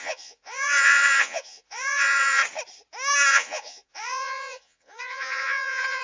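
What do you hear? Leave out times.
Baby crying.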